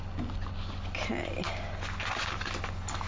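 Paper catalogue pages being turned and flicked by hand: irregular light rustles and clicks of paper, over a steady low electrical hum.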